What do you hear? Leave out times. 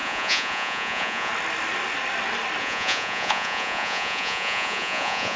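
HO-scale model train running on the layout: a steady mechanical whir with three sharp clicks.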